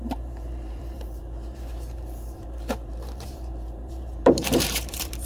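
Handling noise from items being taken out of a box, over a steady low hum. A couple of small clicks come first, then a short burst of rustling and clacking starts about three-quarters of the way through.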